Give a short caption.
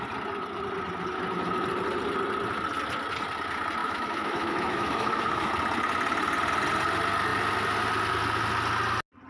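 Kirloskar tractor diesel engine running steadily under load through a homemade jugaad silencer while pulling a cultivator.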